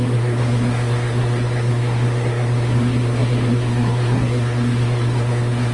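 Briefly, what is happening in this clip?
A steady low electrical hum with a few faint higher tones and an even hiss over it, like a running fan motor.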